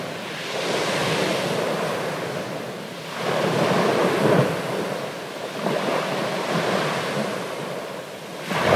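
Small waves washing in over shallow water on a sandy shore, surging every two to three seconds.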